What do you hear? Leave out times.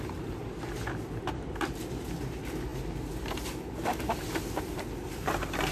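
Plastic blister packs of die-cast toy cars being flipped through and knocked together on wire display hooks.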